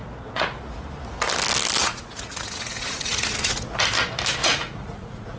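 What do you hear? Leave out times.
A tarot deck being shuffled by hand: a few short papery rustles of cards sliding over one another.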